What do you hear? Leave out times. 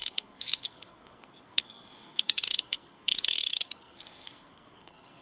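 Angler Scout 8-80 sidecast centrepin reel's ratchet check clicking as the drum is turned. Several short bursts of rapid clicking.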